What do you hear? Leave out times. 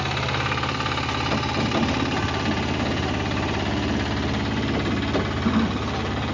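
Small engine of a two-wheel walking reaper running steadily as the machine is driven up a ramp.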